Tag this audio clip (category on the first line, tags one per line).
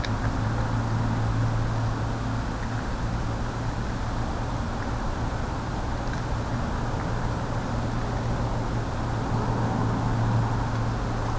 Soundscapes > Nature
alice-holt-forest
artistic-intervention
Dendrophone
field-recording
modified-soundscape
natural-soundscape
nature
phenological-recording
raspberry-pi
sound-installation
weather-data